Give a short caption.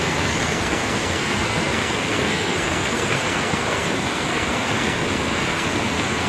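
Steady rush of water pouring from a row of inlet spouts into concrete trout-farm raceways.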